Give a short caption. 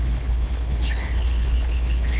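Outdoor bush ambience.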